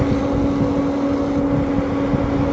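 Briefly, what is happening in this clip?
A steady hum holding one constant pitch, with low gusts of wind buffeting the microphone.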